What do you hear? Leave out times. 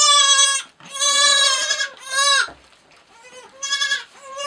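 Newborn goat kids bleating.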